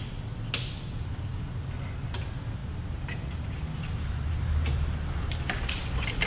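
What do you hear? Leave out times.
Metal hand tools and parts clinking and tapping against engine components as they are worked loose.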